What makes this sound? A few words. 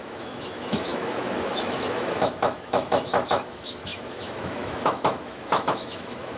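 mosquito net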